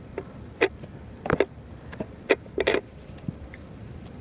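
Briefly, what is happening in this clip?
Fingertips tapping on a tablet's touchscreen, short sharp taps.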